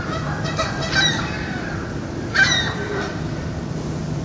The "Centre de la nature de Boisbriand" is a small park along the Milles-Iles river where you can relax in nature watching and listening to birds, squirrels.
In this recording you can ear some ducks, gulls, Canada goose, and a Cooper Hawk couple sorry for the plane at the end :)
Enjoy !
Recorder: Zoom H2N with a homemade stereo microphone.